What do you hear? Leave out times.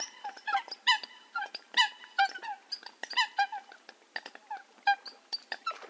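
Eurasian coots calling.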